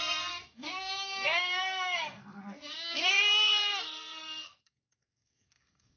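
Sheep bleating: several drawn-out, wavering bleats one after another that stop about four and a half seconds in.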